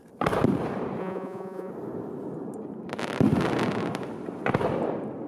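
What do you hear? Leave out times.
Aerial firework shells bursting overhead.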